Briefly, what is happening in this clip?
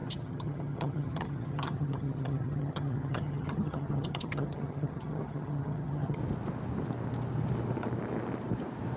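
Clicks, scrapes and rattles of plastic as a headlight bulb socket and its wiring are handled and pushed into the back of a plastic headlight housing, over a steady low hum.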